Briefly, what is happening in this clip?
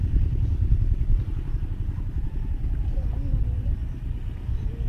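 A motor engine running.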